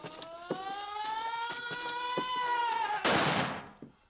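A held tone rises slowly for about three seconds, with faint clicks along the way. It is cut off by a single very loud gunshot that rings out in the room.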